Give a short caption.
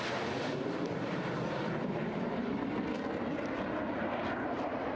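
Two military jet fighters flying a display pass, their loud, steady jet engine noise sweeping up and down in pitch with a whooshing, phasing sound as they move across the sky.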